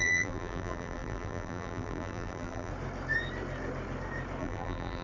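Engine of a truck-mounted tube-well boring rig running steadily with an even low throb while it drills. A short, high, slightly rising squeak comes right at the start, and a fainter one about three seconds in.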